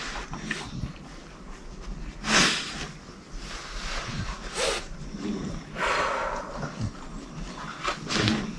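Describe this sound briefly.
Dogs sniffing and snorting: short, breathy puffs at irregular intervals.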